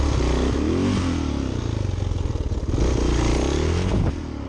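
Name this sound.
motorcycle engine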